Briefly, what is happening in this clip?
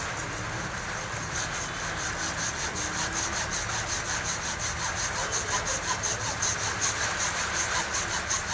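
Hacksaw cutting through a 12 V LED light's circuit board in quick, even back-and-forth strokes.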